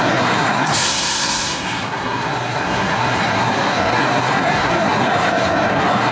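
Fire engine running steadily at a standstill, with a short hiss of air about a second in.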